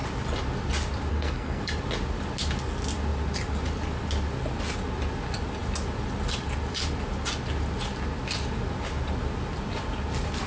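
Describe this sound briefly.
Close-miked crisp chewing of raw green vegetable stems.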